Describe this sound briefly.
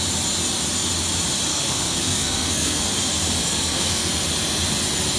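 A PVC ceiling-panel extrusion line running.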